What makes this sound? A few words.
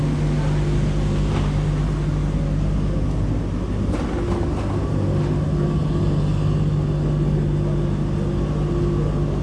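machinery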